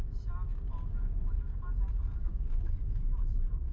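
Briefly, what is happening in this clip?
Car moving through city streets, heard from inside: a steady low rumble of tyre and road noise with the engine underneath.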